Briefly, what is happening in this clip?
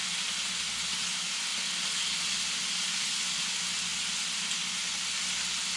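Bacon sizzling in a hot cast-iron Dutch oven: a steady, even frying hiss.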